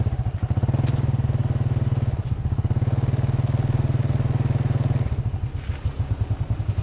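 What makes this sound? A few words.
truck engine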